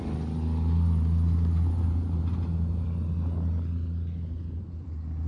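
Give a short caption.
Heavy truck's diesel engine running under way.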